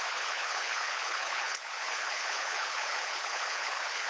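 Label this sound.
stream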